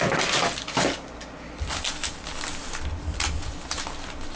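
Foil Panini Select trading-card packs being handled and squared into stacks: faint, scattered crinkles and clicks of the wrappers, clustered in the first second, with a few more later.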